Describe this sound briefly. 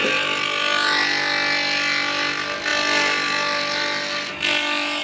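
Homemade motor-driven chopper-grater machine running steadily under load: a motor hum with a shredding noise as taro leaves and stalks are fed in and chopped.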